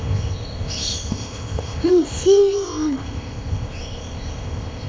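A low hooting call in two notes about two seconds in, a short one then a longer one that sags in pitch, over faint scattered high bird chirps and a low outdoor rumble.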